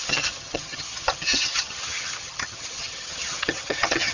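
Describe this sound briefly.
Wood fire crackling and popping in a stone fireplace, a dense run of sharp snaps over a hiss.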